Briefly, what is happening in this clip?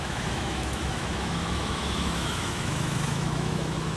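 Daytime city street traffic at an intersection: motor scooters and cars passing in a steady wash of road noise.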